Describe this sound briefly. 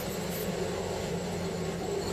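KTR700-series diesel railcar running along the line: a steady low drone of engine and wheel-on-rail noise.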